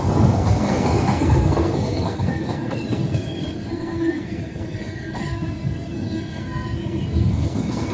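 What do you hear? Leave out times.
Freight train of steel gondola cars rolling past, wheels clattering over the rail joints with a faint thin squeal from the wheels.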